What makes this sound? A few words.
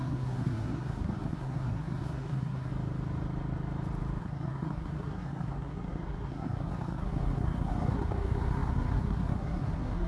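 motorcycle engine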